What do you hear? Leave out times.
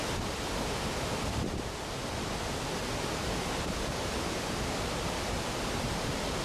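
Steady, loud rush of white water cascading over the boulders of a rocky river below a waterfall, with a few brief bumps.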